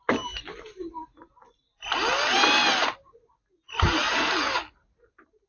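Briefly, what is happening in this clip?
Cordless drill-driver backing out screws to open the dispenser's circuit-board housing. A few clicks come first.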